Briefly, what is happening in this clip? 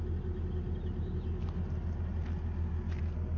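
John Deere 135D excavator's diesel engine running steadily at a constant speed.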